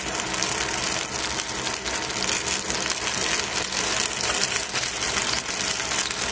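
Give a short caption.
Chicken wings frying in a stainless steel pan: fat sizzling and crackling in a dense, steady spatter of small pops, with a steady hum underneath.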